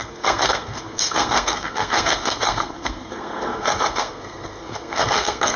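YJ MGC magnetic 7x7 speed cube turned by hand through a permutation algorithm: irregular runs of quick plastic clicks as its layers and slices snap round.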